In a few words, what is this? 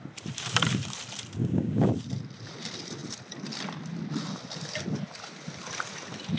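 footsteps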